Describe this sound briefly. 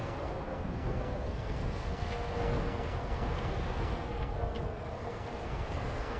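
Wind buffeting the microphone over the wash of waves against rocks, with a faint hum coming and going in the background.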